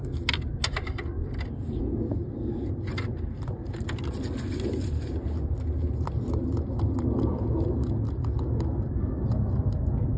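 A rabbit chewing and crunching food, a scatter of short sharp crunches, over a steady low rumble.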